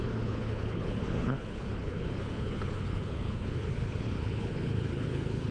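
Honda Genio scooter's 110 cc single-cylinder engine running steadily while riding, a low, even hum with road noise.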